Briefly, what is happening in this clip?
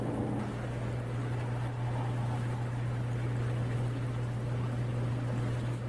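Jacuzzi J-series hot tub's pump running just after power-up on a fresh fill: a steady electric motor hum with water rushing and trickling through the plumbing.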